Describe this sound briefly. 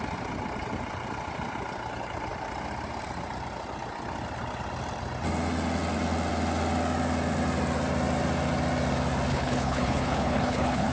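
Diesel tractor engines running under load as a Mahindra 415 DI tows a mud-stuck tractor and loaded trolley.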